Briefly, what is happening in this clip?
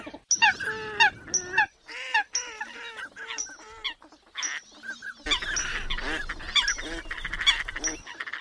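Eurasian coots calling.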